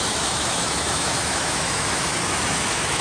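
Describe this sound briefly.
Waterfall on a mountain stream rushing into a pool.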